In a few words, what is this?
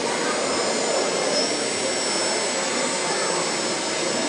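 hydraulic pump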